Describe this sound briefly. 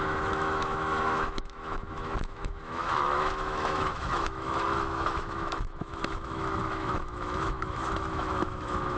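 Jawa 250/353 motorcycle's single-cylinder two-stroke engine accelerating.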